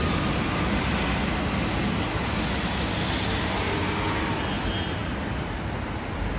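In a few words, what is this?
traffic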